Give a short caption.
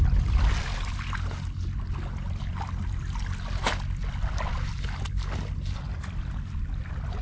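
Shallow muddy water sloshing and trickling in irregular splashes as it is waded and worked through by hand.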